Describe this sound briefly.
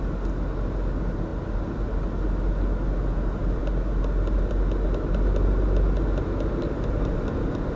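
Cabin noise of a 2018 VW Polo 1.0 TSI three-cylinder turbo petrol in fifth gear.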